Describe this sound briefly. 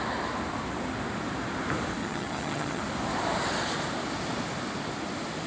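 Road traffic on the coastal highway mixed with ocean surf washing over rocks below.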